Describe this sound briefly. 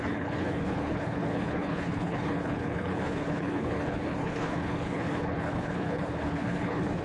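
Volvo B7TL double-decker bus's straight-six diesel running, heard from inside the lower saloon, with its loud engine cooling fan giving a constant hum at one pitch over the engine and road rumble.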